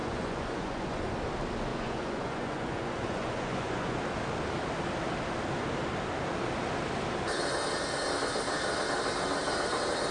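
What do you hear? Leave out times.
Steady rushing noise on a car ferry's open deck, wind and the ship's machinery, with a faint steady hum.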